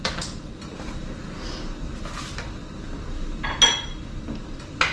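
Kitchen utensils handled around a stainless steel pot of melting chocolate: a few soft knocks and scrapes, and one sharp, ringing metal clink about three and a half seconds in.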